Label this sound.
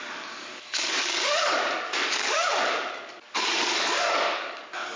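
impact wrench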